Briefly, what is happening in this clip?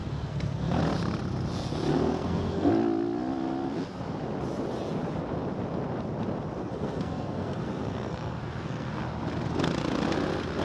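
Motocross bike engine revving hard under the rider's throttle, its pitch climbing and dropping again and again with short breaks as the rider shifts and backs off over the track. Heard close up from a camera mounted on the bike.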